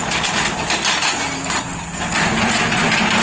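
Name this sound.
hydraulic breaker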